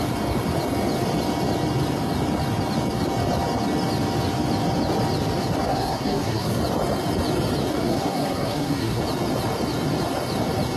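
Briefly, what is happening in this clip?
Navy helicopter's engine and rotor noise heard from inside the cabin: a loud, steady drone with a few steady whining tones over it.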